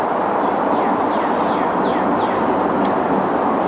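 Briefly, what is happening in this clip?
Steady outdoor background noise with no words.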